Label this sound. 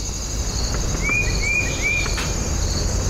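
insects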